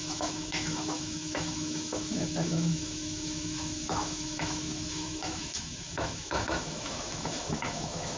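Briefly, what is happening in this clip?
Diced carrot and chayote sizzling in butter in a nonstick wok, with a wooden spatula stirring through them and knocking against the pan in many short, irregular clicks.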